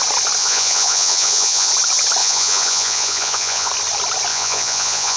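Steady rush of flowing river water, an even hiss.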